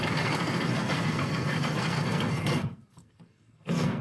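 Electric drill boring a bolt hole through the steel floor of a truck bed, heard from under the truck. It runs steadily for nearly three seconds and then stops abruptly, and a short sharp noise follows near the end.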